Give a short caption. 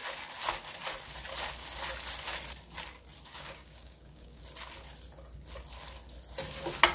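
Plastic-gloved hands squeezing and tossing shredded perilla leaves in a nonstick wok: a crinkly rustle of glove and leaves with occasional clicks.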